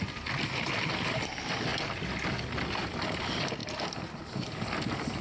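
Irregular knocks and clatter of fishing rods and tackle being handled against a boat deck.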